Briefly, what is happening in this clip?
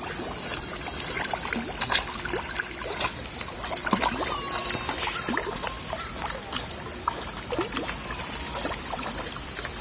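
Dog swimming: small irregular splashes and water trickling and lapping as it paddles.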